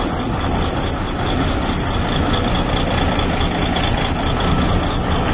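A steady low mechanical rumble like an idling engine, with a faint high chirp repeating about twice a second.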